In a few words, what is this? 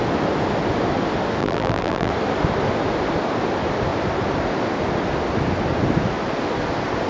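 surf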